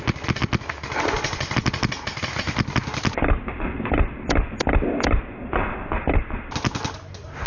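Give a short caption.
Paintball markers firing rapid strings of shots.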